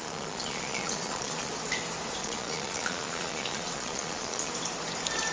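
Aquarium filter water trickling and dripping steadily, with many small ticks of falling drops over a faint low hum.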